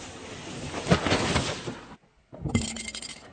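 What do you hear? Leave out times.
Car tyres rolling over and crushing small objects such as a plastic tray and toys: crackling, crunching and snapping in a run of short, abruptly cut segments, with the car's low rumble underneath.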